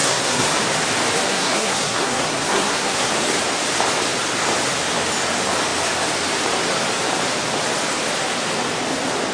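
Steady rushing ambient noise of an underground pedestrian passage, an even din with no distinct events.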